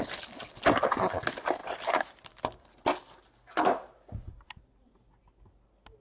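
2017 Panini Elite Extra Edition Baseball foil packs being set down and stacked on a table mat: a string of light knocks and clicks with foil crinkling, dying away about four and a half seconds in.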